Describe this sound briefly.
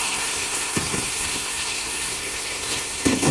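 Raw beef pieces sizzling as they hit hot oil and crushed fried onions in a pressure cooker.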